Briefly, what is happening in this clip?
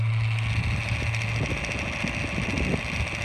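JEE window-mounted bathroom exhaust fan switched on with a click.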